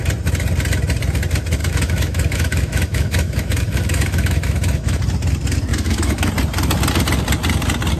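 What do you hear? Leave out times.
Twin-turbo 6.0-litre V8 in a Pontiac GTO running just after a cold start following about two months parked.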